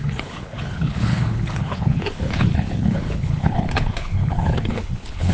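A pride of lions growling low and snarling as they feed together on a Cape buffalo kill, the growls getting louder toward the end: jostling and squabbling over the carcass.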